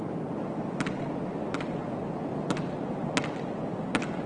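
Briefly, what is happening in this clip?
Basketball bouncing on an outdoor court.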